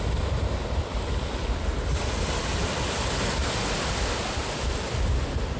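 Small sea waves washing onto a rocky shore, with a rush of surf that builds about two seconds in and eases off near the end. Wind buffets the microphone with a low rumble.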